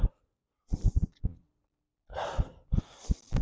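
A player breathing hard in puffs, with a few short low knocks about two and a half seconds in.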